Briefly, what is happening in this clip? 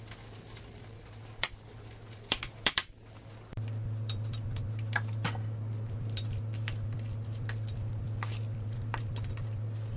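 A metal spoon clinking and scraping in a stainless steel bowl as raw chicken pieces are tossed with cornstarch and seasoning: scattered clinks.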